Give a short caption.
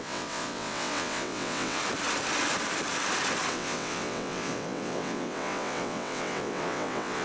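Tractor diesel engine running steadily under heavy load, pulling a deep-set multi-furrow plough, with wind buffeting the microphone.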